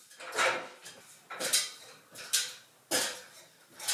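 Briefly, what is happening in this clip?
Wood being worked by hand.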